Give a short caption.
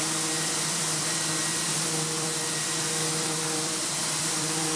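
Electric sander grinding compressed charcoal off a painted wall while a hose-connected Festool dust extractor runs with it: a steady motor drone and suction hiss, wavering a little as the sander is pressed and moved across the wall.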